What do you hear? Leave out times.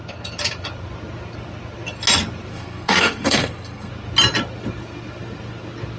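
Steel hand tools clinking and knocking against one another and the vise as a ring spanner is picked up and fitted onto a diesel fuel injector clamped in a bench vise.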